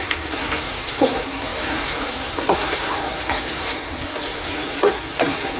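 Spatula stirring boiled mutton into a sizzling masala in a frying pan: a steady sizzle with a few sharp scrapes and knocks of the spatula against the pan, the loudest about five seconds in.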